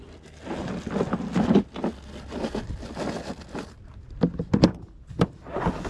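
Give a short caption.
Irregular thunks, knocks and scrapes of gear being handled in a plastic-lined pickup truck bed beside an open plastic cooler, with a few sharp clicks.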